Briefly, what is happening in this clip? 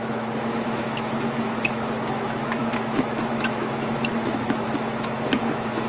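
Scattered light clicks and taps as small metal carburetor parts and the aluminium carburetor body are handled and set down on a shop towel.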